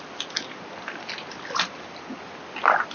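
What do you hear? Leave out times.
Wet creek gravel being dug with a short-handled hand tool: about a dozen irregular crunches and clacks of the blade and stones knocking together, over faint steady stream noise.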